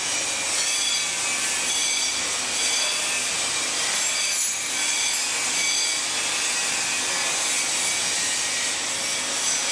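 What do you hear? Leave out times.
Deheading conveyor running.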